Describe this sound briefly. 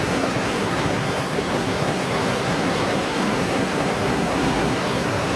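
Steady rushing noise of a shipboard fish-processing line, conveyors and machinery running with water flowing, with a faint steady high whine over it.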